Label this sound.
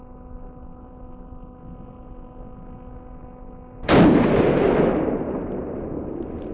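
rifle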